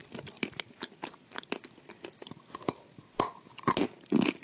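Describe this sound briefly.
Close-miked crunching and chewing of a dry lump of edible clay.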